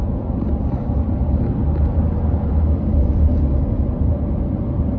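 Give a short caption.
Steady low road and tyre noise of a car cruising on an expressway, heard from inside the cabin.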